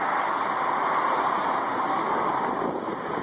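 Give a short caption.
Boeing 777F freighter's GE90 turbofan engines giving a steady jet roar as the aircraft comes in to land and touches down.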